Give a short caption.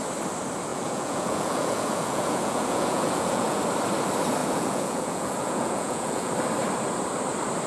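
Sea water washing over and around low reef rocks: a steady rushing wash that swells and eases slightly.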